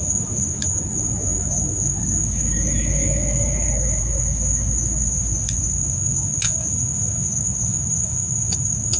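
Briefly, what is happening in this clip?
Crickets trilling in a steady high-pitched night chorus, with a low hum underneath.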